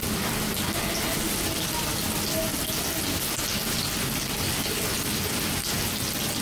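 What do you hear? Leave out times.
Oil sizzling in a shallow frying pan as flour-coated drumstick pieces are laid in one by one for shallow frying. A low, steady hiss with scattered crackles and pops.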